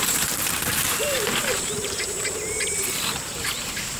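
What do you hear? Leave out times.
Dry savanna ambience.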